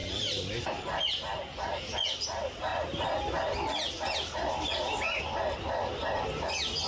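Many aviary birds chirping and calling together, with quick falling whistles and, from about half a second in, a fast repeated lower call.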